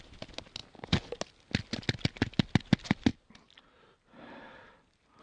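A quick, irregular run of sharp crackling clicks for about three and a half seconds, then a short soft rustle.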